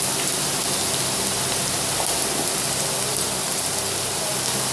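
Chopped onion and garlic sizzling steadily in hot oil in a nonstick kadai, with a few sharp clicks.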